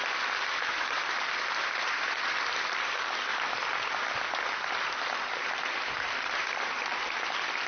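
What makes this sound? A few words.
audience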